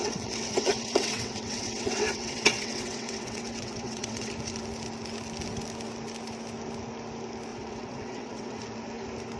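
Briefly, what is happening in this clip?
Steel spoon clinking and scraping against a coated kadai while poha is stirred, with sharp clicks scattered over a steady hiss and hum.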